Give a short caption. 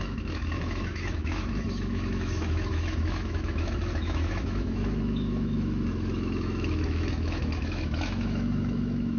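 BMW M4's twin-turbo straight-six running loud through a newly fitted aftermarket valved exhaust with an equal-length mid pipe, idling with a few light revs that rise and fall. Only one of the exhaust's two valves can be open at a time, which the owner blames on a faulty valve control box.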